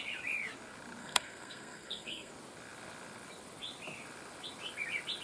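Red-whiskered bulbuls singing short chirping phrases, several times over, with one sharp click a little over a second in.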